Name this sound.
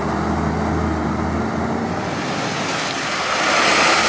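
fire engine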